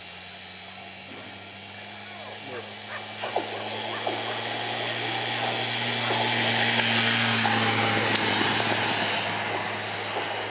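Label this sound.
lure motor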